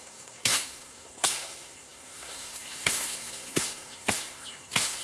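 A run of sharp cracks, about eight in quick, irregular succession, over a steady high insect drone.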